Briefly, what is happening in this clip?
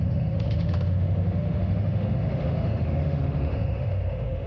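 City bus driving, heard from on board.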